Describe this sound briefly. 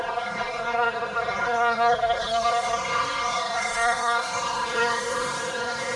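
Tornado warning siren sounding a steady tone, several pitches held together as one chord, swelling gently in loudness.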